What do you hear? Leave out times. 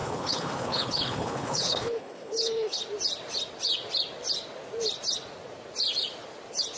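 Birds chirping.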